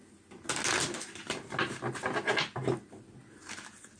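A deck of large oracle cards being shuffled by hand: a run of soft, irregular swishes and taps as the cards slide over one another.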